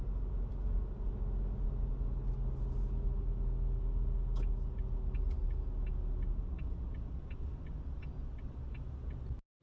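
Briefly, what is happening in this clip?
Car driving, a steady low rumble of engine and road noise.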